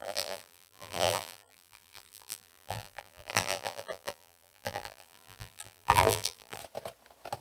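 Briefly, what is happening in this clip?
Cutter knife scraping and cutting around the rim of a plastic container, trimming off leftover pieces of its seal: irregular scrapes, clicks and crinkles in short clusters, with a few louder ones, plus handling of the container.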